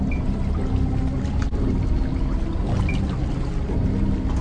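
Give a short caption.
Hot tub water bubbling and churning from the jets, a steady watery wash.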